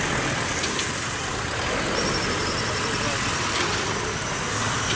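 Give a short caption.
A vehicle engine running at low speed amid steady street noise, with indistinct voices in the background.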